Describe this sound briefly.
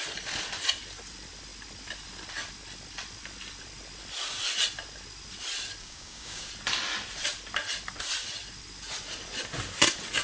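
Hand tools and a wall panel being handled on a cluttered work table: scattered clicks, taps and light metal clatter as tools are moved and picked up, over a steady low hum.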